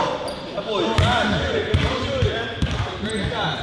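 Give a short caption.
Basketball bouncing on a hardwood court floor, a run of sharp knocks, with two brief high sneaker squeaks and players' voices in between.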